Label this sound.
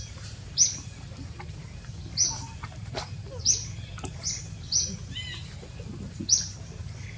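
animal calls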